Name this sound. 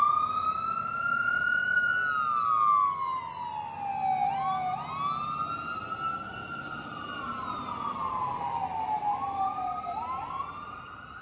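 siren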